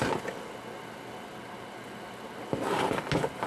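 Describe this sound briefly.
Handling noise on a tabletop: four short bursts of clicks, knocks and rustling as test equipment and its wires are moved.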